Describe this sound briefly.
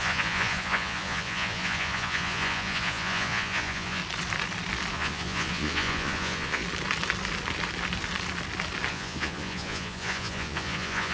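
Bicycle tyres rolling over a gravel forest trail, a steady crackling hiss over a low rumble.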